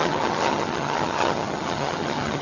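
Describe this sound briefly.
TU7A narrow-gauge diesel locomotive running along the line, heard from the cab: a steady running noise with wheels clattering over the rail joints.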